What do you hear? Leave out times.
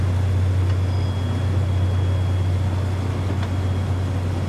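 A diesel engine idling steadily with a constant low rumble and a faint, steady high whine above it.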